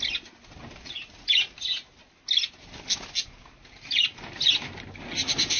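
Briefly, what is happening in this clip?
Lovebirds in a wire cage flapping their wings in repeated flurries and calling in sharp, high chirps, alarmed as a hand reaches in to catch them.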